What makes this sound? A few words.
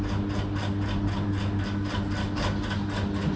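machine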